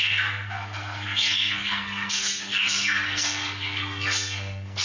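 Budgerigars chirping and chattering: short, high calls following each other every second or so, over a steady low hum.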